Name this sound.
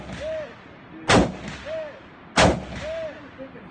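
rifle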